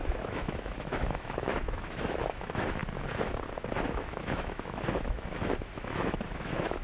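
Footsteps crunching in snow at an even walking pace, about two steps a second.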